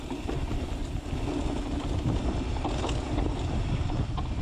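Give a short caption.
A motor running steadily, with wind rumbling on the microphone.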